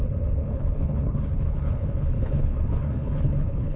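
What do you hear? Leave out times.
Steady low road and engine rumble heard inside a vehicle's cabin while driving slowly, with a faint steady hum.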